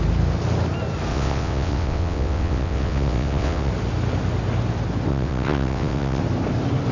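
A small skiff's Yamaha outboard running at speed through choppy inlet water. The steady engine drone mixes with the rush of spray and waves, and wind buffets the microphone.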